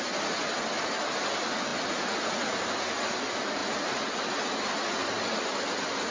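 Waterfall plunging into a rock-walled pool: a loud, steady rush of falling and churning water.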